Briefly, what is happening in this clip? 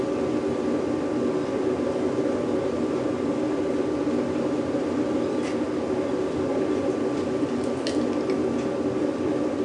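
Forced-air propane furnace burner running steadily, its microwave-oven blower keeping up a constant rushing noise with a faint steady whine.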